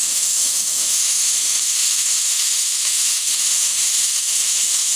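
Sausage sizzling as it fries directly on the hot metal top of a wood-burning tent stove, a steady high hiss of spitting fat.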